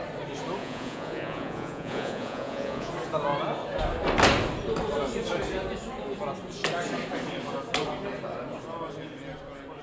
U Huberta, Český Těšín, Czech Republic - (-156) Busy restaurant u Huberta
Stereo recording of a busy restaurant: on the Czech side of Cieszyn, but full of polish people due to the film festival "Cinema on the Border".
Recorded with Zoom H2n